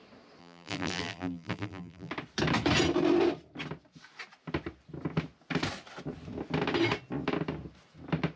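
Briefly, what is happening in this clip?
Irregular thumps, knocks and clatter of hands and gear working an engine compartment hatch under a berth.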